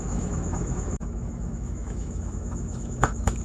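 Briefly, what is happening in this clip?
Two young rabbits chewing raw green beans close to the microphone, with irregular crisp crunches and snaps. A steady high-pitched whine runs under the chewing.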